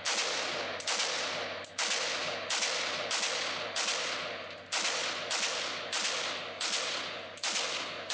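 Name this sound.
rifle gunshot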